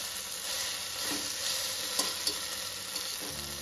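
Onions, green chillies and cashews sizzling as they fry in a stainless-steel pressure cooker, stirred with a perforated steel ladle that clicks against the pot a few times.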